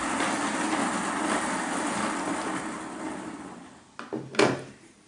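Model steam locomotive's motor and wheels running on a rolling road at a top speed capped by the DCC decoder's maximum-speed setting, the running noise fading away about four seconds in. A brief burst of noise follows near the end.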